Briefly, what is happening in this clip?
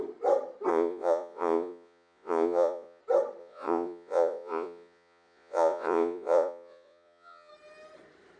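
Dogs barking over and over, single barks and quick runs of several.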